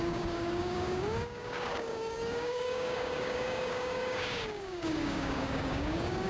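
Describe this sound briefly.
Electric motors and propellers of an FPV drone whining from on board, the pitch swooping up and down again and again with the throttle and cutting back briefly a few times.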